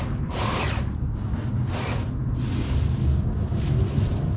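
Wind buffeting the microphone with a steady low rumble, and dry leaves rustling in three swells.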